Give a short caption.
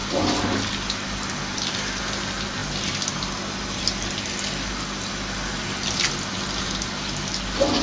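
Handheld shower running steadily, its spray spattering on a dog's wet coat and the bathtub.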